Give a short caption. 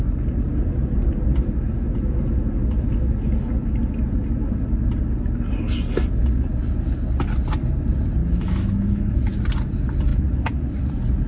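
Steady low rumble of a parked vehicle's idling engine, heard inside the cabin.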